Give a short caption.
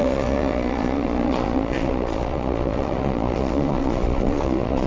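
Interior of a Berlin U-Bahn class H train on the move.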